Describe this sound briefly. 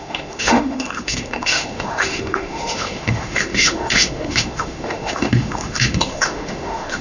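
Close-miked chewing and biting of crispy fried food in cheese sauce.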